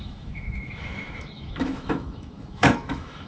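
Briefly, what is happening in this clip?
A few sharp clicks and knocks from handling a Yamaha V Star 1100 motorcycle as it is shifted into neutral before starting.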